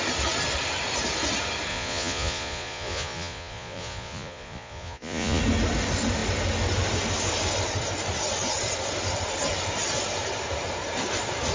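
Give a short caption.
Container freight wagons rolling past close by, a steady rumble with the clatter of their wheels on the rails. The sound fades as the train draws away.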